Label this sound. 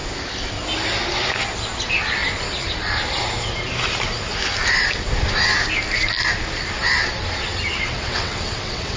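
crow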